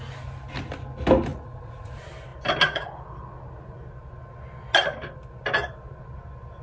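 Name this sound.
cup lid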